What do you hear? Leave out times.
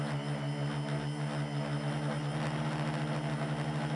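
Four MultiStar 2212 920kv brushless motors spinning 10x4.5 propellers on a 450-size quadcopter, heard up close from its onboard camera: a steady, loud, whining drone with small shifts in pitch now and then.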